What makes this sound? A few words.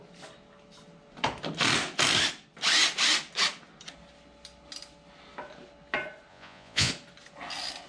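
power drill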